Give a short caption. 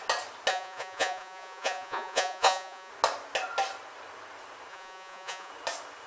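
Steel spoon clinking and scraping against a stainless steel kadai as cashews are stirred in hot ghee.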